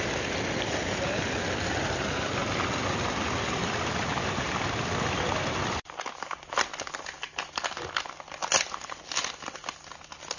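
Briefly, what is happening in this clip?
Steady splashing of a fountain's many water jets falling into its pool.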